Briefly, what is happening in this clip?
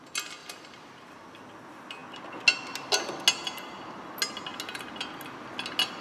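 Irregular metallic clicks and clinks of a steel engine crash bar, with its bolt and spacer, being handled and lined up against a motorcycle's boxer engine.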